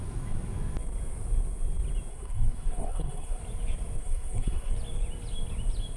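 Forest ambience: a steady high insect drone, with a run of short bird chirps in the middle, over a loud, uneven low rumble.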